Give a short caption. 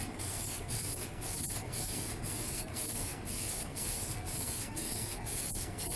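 Aerosol spray can of primer hissing as a coat is sprayed onto a plastic car bumper in repeated passes.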